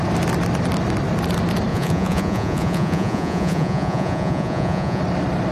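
T-6 Texan trainer's Pratt & Whitney R-1340 radial engine droning steadily in flight, heard from inside the cockpit with wind rush. A few crackles come through in the first half.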